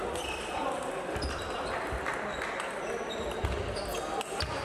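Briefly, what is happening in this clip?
Table tennis balls clicking off bats and tables in a sports hall where several games are in play at once, over background chatter of many voices.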